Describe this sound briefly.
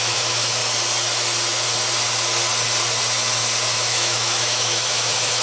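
Festool Rotex RO 90 sander running steadily in delta mode, its triangular pad sanding a wooden chair frame.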